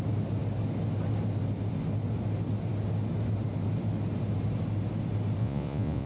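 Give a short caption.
Steady cabin noise inside an Avro RJ100 airliner on approach, with flaps extended: the Lycoming LF507 turbofans and the rushing airflow make a constant drone with a strong low hum.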